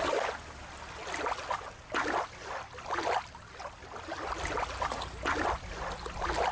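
Shallow water sloshing and splashing at the water's edge, coming in irregular surges about every half second to a second.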